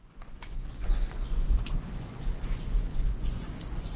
Buzludzha, Bulgaria, inside hall - Buzludzha, Bulgaria, large hall 1
Buzlduzha, "House of the Communist Party", is now a ruin with a lot of sounds. The roof is incomplete, water is dropping, but the acoustic of the hall is still audible by the distant echos